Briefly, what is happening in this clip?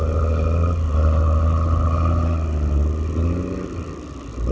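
A heavy machine's engine running and revving up and down.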